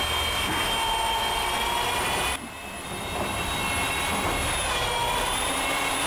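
Corded electric drill whining at high speed as it drives self-tapping screws into an aluminium bracket and upright. It stops briefly about two and a half seconds in, starts again and builds, then its pitch drops near the end and it stops.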